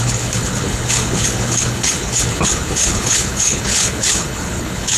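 A lemon being grated for zest over the pan: light, quick scraping strokes, about three a second, starting about a second in.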